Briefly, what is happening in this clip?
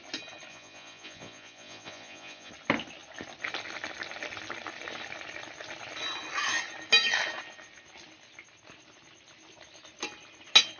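Metal spatula stirring and scraping in a metal kadai of bubbling fish curry.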